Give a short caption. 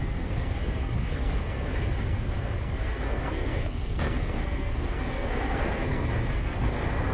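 Mountain bike rolling down dry, rocky dirt singletrack: tyres crunching over dirt and rock with constant small clatters from the bike, under steady wind buffeting on the microphone.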